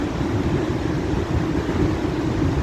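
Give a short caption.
Waterfall about 40 m high, heard close to its base: a loud, steady rush of falling water crashing into the pool.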